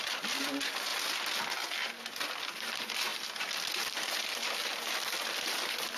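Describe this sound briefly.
A litter of German shepherd puppies: a steady busy scuffle of clicks and rustles.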